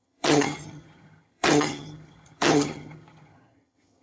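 Three rifle shots from an FN SCAR, fired one at a time about a second apart, each followed by a ringing, echoing tail.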